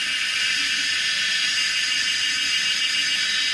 Taomi Ln., 桃米里茅埔坑 - In front of the temple square
Cicadas cry, The sound of water, Traffic Sound, In front of the temple square
Zoom H2n MS+XY
Nantou County, Puli Township, 桃米巷5號